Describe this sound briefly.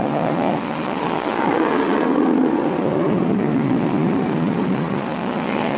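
Fiat G.91 jet fighter's engine noise, a steady loud rush that swoops down and back up in pitch several times as the aircraft passes.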